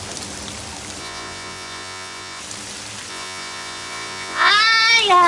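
Steady hiss of heavy rain. About four and a half seconds in, a girl gives one long, loud cry that rises and then falls in pitch.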